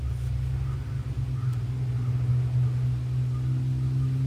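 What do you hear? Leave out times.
Steady low rumble of an engine running.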